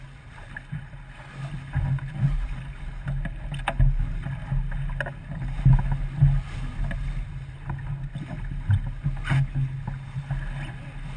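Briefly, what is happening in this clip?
A boat under way on the water: a low hum with water and wind noise and a few sharp knocks.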